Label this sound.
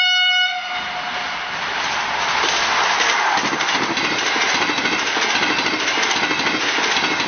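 electric train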